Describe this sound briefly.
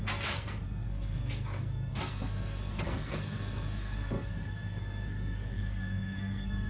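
Interior running sound of a JR East E3-2000 series Shinkansen pulling away from a station. The Hitachi IGBT VVVF inverter's magnetic whine slides and rises in pitch as the train accelerates, over a steady low hum, with scattered clicks and knocks from the car.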